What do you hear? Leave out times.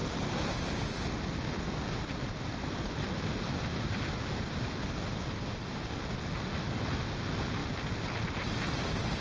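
Wind rushing over the microphone of a camera on a moving motorcycle.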